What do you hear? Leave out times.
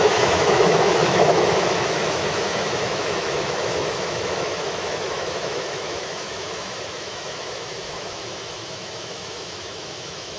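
JR electric multiple-unit train running past at speed.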